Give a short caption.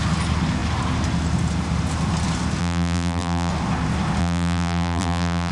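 Diesel engine of a tractor or telehandler running at a steady speed, an even low drone with a few faint clicks above it.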